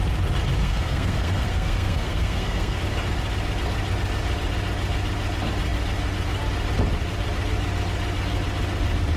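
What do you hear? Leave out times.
1994 Ford Bronco's V8 engine idling steadily.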